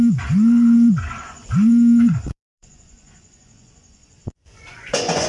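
Three identical held tones, each about two-thirds of a second long, gliding up at the start and down at the end, with a short pause before the third. They cut off into a brief dead silence.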